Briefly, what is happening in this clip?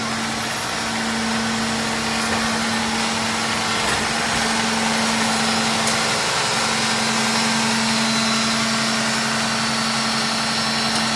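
Garbage truck engine running steadily at raised revs with a high whine above it.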